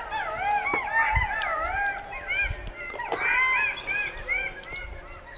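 A pack of golden jackals howling together: many overlapping wavering wails, each rising and falling in pitch, thinning out near the end.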